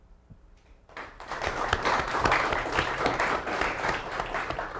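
Audience applauding, the clapping starting about a second in.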